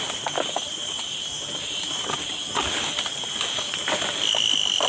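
Coffee cherries picked by hand: leaves rustling with small snaps and ticks as berries come off the branch, over a steady high insect chorus in several tones. A louder high insect drone comes in about four and a half seconds in.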